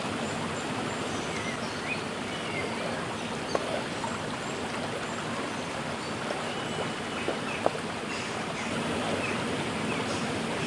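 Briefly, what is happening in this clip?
Steady rush of a flowing stream, with small birds chirping now and then. A few sharp taps sound as a knife cutting raw chicken strikes the wooden cutting board.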